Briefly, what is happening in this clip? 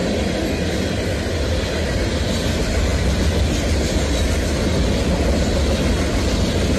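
Freight train's open-top gravel hopper cars rolling past at speed: a steady, loud rumble of steel wheels on rail with rhythmic clickety-clack.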